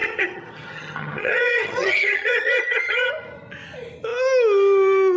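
A toddler laughing in short bouncing bursts, then a long held squeal at a steady pitch starting about four seconds in.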